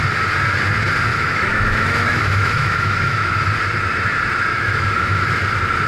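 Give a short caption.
1997 Ski-Doo MXZ 583 snowmobile's two-stroke twin engine running steadily on the trail, a steady high whine over a low drone.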